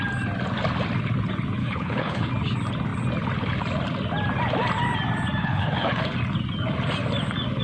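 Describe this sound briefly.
Outdoor farm ambience: many short bird calls, chirps and glides, scattered throughout over a steady low hum.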